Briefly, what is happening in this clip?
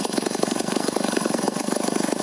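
STIHL 070 two-stroke chainsaw idling steadily, with a fast, even pulsing and no revving.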